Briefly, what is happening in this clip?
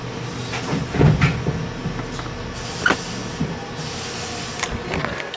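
Handling and soldering on a TV power-supply circuit board: scattered clicks and taps as the board is turned and the soldering iron touches the pads.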